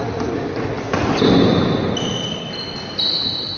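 A badminton rally on a wooden court: sharp racket hits and footfalls, the loudest about a second in. Several high squeaks from court shoes on the floor follow.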